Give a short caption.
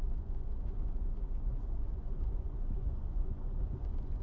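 Jeep driving on a dirt road, heard from inside the cab: a steady low rumble of engine and tyres.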